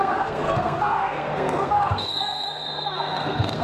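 Wrestling shoes squeaking repeatedly on the mat as the wrestlers push and step, with a few low thuds of feet, over background voices in a large hall. Just past halfway a steady high tone sounds for about a second and a half.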